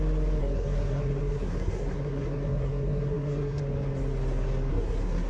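John Deere motor grader's diesel engine running steadily under way, heard from inside the cab, its note stepping down slightly about a second in.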